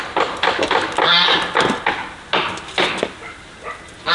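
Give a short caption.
Outdoor cooking sounds. A spatula scrapes batter across a metal baking pan in quick strokes.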